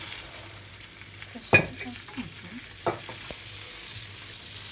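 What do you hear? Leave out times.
Cornmeal sizzling as it is toasted in melted butter in a pan, stirred with a wooden spoon: the first roasting stage of kuymak. A few sharp knocks stand out.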